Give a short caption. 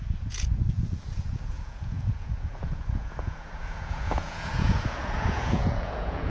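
Wind buffeting a moving body-worn camera's microphone, with a runner's footfalls on a snowy road shoulder.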